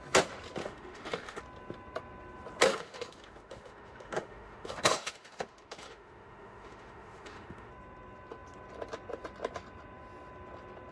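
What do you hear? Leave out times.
Sharp cracks and knocks of a Yonanas dessert maker's plastic parts being struck and broken apart.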